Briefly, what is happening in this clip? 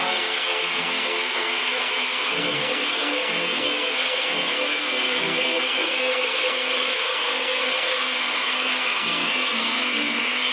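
A small motor-driven machine running steadily, a constant whirring hiss over a low hum.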